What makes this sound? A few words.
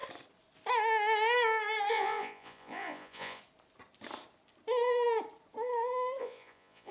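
dog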